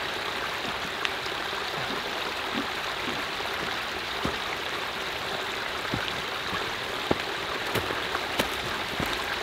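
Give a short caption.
Small forest brook trickling over rocks, a steady soft rush, with scattered footsteps crunching through dry fallen leaves.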